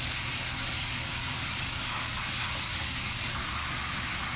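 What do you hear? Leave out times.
A self-service dog wash station's spray hose and pump run with a steady hum.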